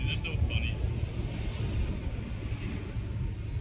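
Beach ambience: a steady low rumble on the phone's microphone, with a few short high chirps about half a second to half a second in.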